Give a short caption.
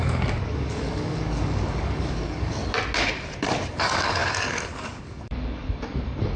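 Hard skate wheels, from a skateboard and aggressive inline skates, rolling with a rumble over rough concrete. Sharp clacks of tricks hitting and landing on concrete ledges come several times.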